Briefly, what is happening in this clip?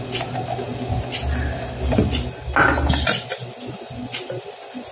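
Stainless steel vessel being handled and dusted with flour, giving scattered sharp metallic clinks and knocks against the counter and other utensils.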